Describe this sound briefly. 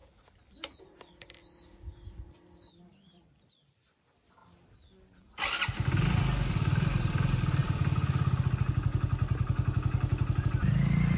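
Hero single-cylinder commuter motorcycle: a few faint clicks and taps.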